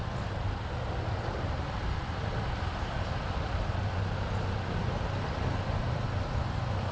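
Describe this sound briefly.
Motorcycle engine running steadily at riding speed, heard on board the rider's own bike, with a heavy low rumble and road noise.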